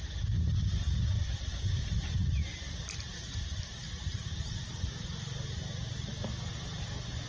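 Steady high-pitched drone of insects outdoors, with low gusty rumbling of wind on the microphone during the first few seconds.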